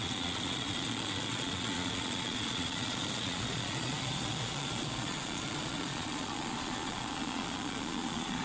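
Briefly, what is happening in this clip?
Six-colour central-impression flexo napkin printing, folding and cutting machine running: a continuous, steady mechanical noise with several steady hum tones.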